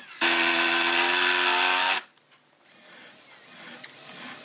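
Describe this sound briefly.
Electric power tools running in a string of short bursts, the motor whine rising and falling as they spin up and wind down. The bursts are cut off abruptly by brief silent gaps.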